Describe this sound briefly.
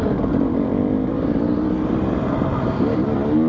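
Dirt bike engine heard from the rider's helmet, revving up and down through the gears.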